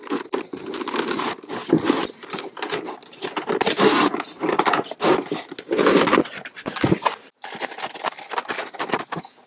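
Cardboard and clear plastic toy packaging being handled and opened by hand: irregular rustling, scraping and crinkling with a few sharp clicks.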